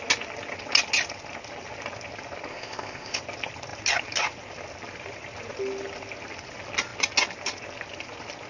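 Coconut-milk sauce simmering in a metal wok, with a metal ladle clinking and scraping against the pan now and then as the sauce is spooned over the fish.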